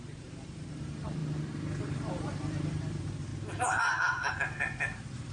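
Hill myna giving a quick burst of about eight rapid, sharp notes, about three and a half seconds in, in a laugh-like chatter of the kind it mimics from people.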